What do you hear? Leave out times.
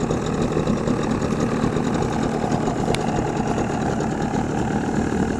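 1962 Evinrude Lark IV 40 hp two-stroke twin outboard running in a test barrel, its exhaust churning and bubbling the water.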